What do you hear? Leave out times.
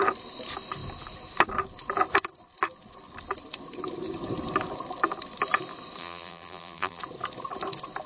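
Scuba diver's breathing underwater.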